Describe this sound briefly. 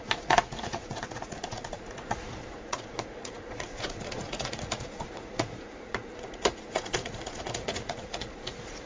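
Irregular small clicks and taps of a precision screwdriver and gloved hands working the screws of a laptop's metal bottom cover, a dry keyboard-like clatter.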